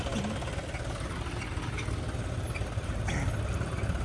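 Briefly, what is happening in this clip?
Tractor's diesel engine idling steadily, just after being started.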